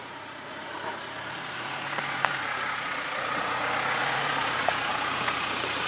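Toyota Land Cruiser Prado's turbo diesel engine running at low revs as the SUV crawls slowly past over a rocky gravel track, growing louder as it comes closer. A few sharp clicks of stones under the tyres.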